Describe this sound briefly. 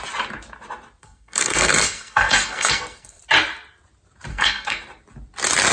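A tarot deck being shuffled by hand: rustling, slapping card noise in about six short bursts with brief pauses between.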